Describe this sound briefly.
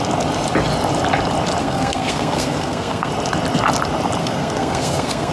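Rice simmering in broth in a stainless steel saucepan, a faint steady bubbling with scattered small clicks, as a wooden spoon stirs it. The rice is being cooked until the water is absorbed.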